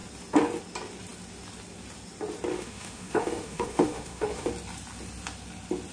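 A wooden spatula turns bread cubes frying in ghee in a stainless steel pan, making a scatter of quiet knocks and scrapes against the metal over a faint sizzle.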